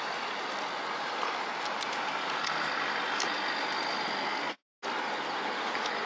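Steady outdoor background noise with a few faint isolated clicks; the sound drops out completely for a moment about four and a half seconds in.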